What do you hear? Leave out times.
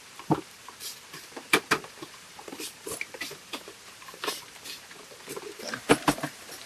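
Irregular light clicks, taps and rustles of a person handling boots and shifting about on a wooden pole floor and bench.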